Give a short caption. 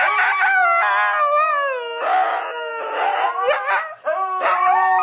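Dog howling: long, wavering howls that rise and fall in pitch.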